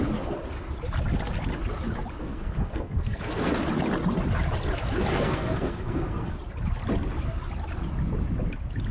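Water lapping and slapping against the hull of a small aluminium boat sitting stopped on the sea, with wind buffeting the microphone. The sound swells and fades irregularly.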